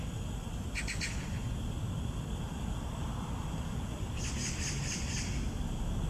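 Steady outdoor background hiss with two short runs of rapid, high chirping calls: three quick chirps about half a second in, and a longer run of chirps a little before halfway through.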